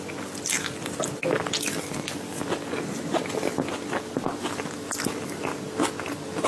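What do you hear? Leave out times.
Close-miked eating of chocolate ice cream cake: bites and wet chewing with irregular crunchy crackles and clicks, a few louder bites scattered through, over a faint steady hum.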